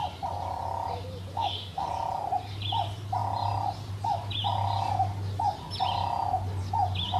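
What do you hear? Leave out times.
Several songbirds chirping and singing, short high chirps repeating throughout.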